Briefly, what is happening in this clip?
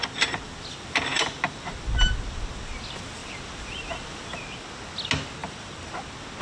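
Scattered metal clinks and taps as a steel stop block and its bolts are handled and set back onto the rail of an Allis-Chalmers CA power-shift rear wheel rim.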